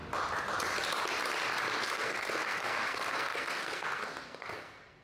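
Audience applause that breaks out about a third of a second in, holds steady, and dies away over the last second.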